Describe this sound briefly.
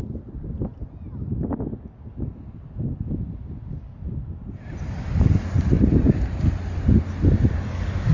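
Wind buffeting the microphone, with rustling and knocks of gear being handled.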